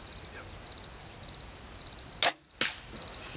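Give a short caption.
Steady chorus of insects.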